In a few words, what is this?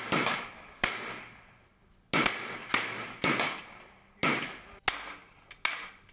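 rifle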